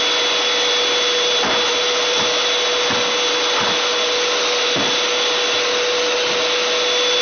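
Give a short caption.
Canister vacuum cleaner running steadily, its floor nozzle pushed back and forth over carpet tiles: a steady motor hum with a high whine above the airflow hiss, and a few soft knocks.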